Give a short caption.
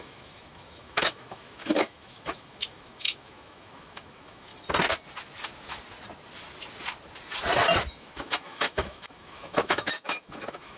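Scattered metal clicks and clinks of the loose iron parts of an old rusty pottery wheel being handled and taken apart.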